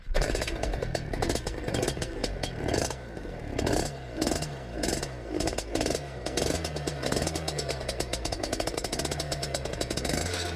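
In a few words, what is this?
motorized bicycle engine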